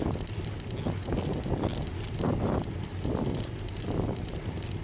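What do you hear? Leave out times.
A bicycle being ridden on the road: steady tyre and road rumble with wind gusting over the microphone and fine crackling ticks throughout.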